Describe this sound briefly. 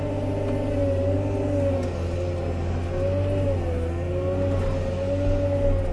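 Komatsu 320 wheel loader's diesel engine, heard from inside the cab, running steadily under load while pushing wood chips up a pile.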